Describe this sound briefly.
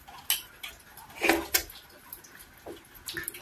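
Close-miked eating sounds: wet mouth clicks and smacks and chewing as a person eats cocoyam fufu with slimy ogbono soup by hand. The clicks are scattered.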